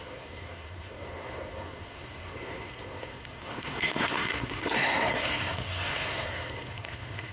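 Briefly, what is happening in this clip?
Bare hands scraping and pulling loose soil and small rock fragments out of a hole in a dirt bank.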